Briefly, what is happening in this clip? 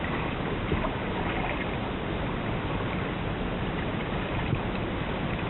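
Water lapping and trickling against a kayak hull as the kayak moves slowly while trolling, over a steady hiss.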